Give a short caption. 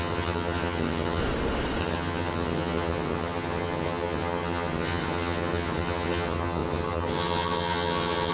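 Small geared DC motor running steadily as it turns the antenna mount.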